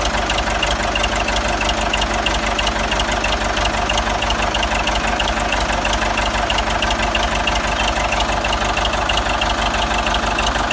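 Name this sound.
tractor engine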